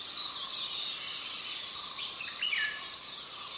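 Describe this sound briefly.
A chorus of insects, crickets among them, calling in rapid repeated pulses at several pitches at once. A few short falling whistles from birds cut through it now and then.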